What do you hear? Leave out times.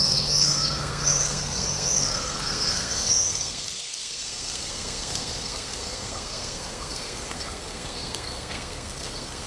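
Small songbirds twittering and chirping densely over a steady outdoor hiss.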